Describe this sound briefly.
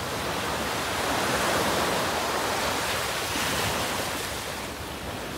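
Small waves breaking and washing up a sandy beach.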